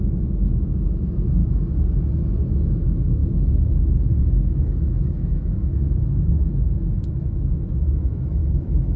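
Steady low rumble of road and engine noise from a vehicle moving through city traffic.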